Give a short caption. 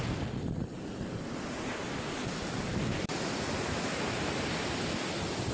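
Ocean surf breaking and washing up a sandy beach, a steady rush.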